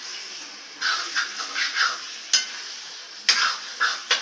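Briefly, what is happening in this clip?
Raw chicken being mixed by hand into wet masala in a steel kadai: repeated bursts of squishing and scraping.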